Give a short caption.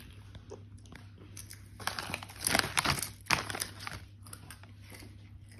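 A toddler biting and chewing Keogh's sweet chilli and red pepper potato crisps: scattered crunchy bites.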